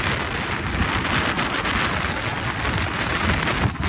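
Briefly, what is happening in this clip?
Wind rushing over the microphone of a motorcycle riding at highway speed.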